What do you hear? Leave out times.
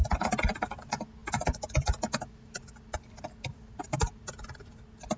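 Typing on a computer keyboard: quick, irregular key clicks in runs.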